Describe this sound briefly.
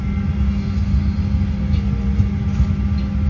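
Steady low rumble inside a Boeing 737-800 passenger cabin, with a few sharp clicks and knocks now and then.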